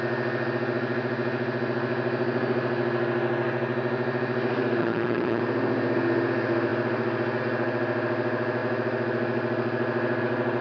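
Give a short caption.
RC airship's motors and propellers running at a steady hum, heard through the onboard camera.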